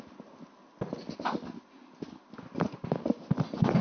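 Scattered knocks and taps on a hard surface, in an irregular footstep-like pattern, picked up by a stage microphone, growing denser near the end with a louder thump.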